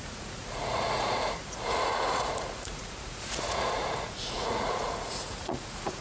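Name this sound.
breathing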